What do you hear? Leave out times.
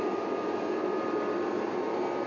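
Late-1980s Kirby Heritage II upright vacuum cleaner running steadily with its Rug Renovator shampoo attachment as it is worked over carpet: a constant motor rush with a steady high whine.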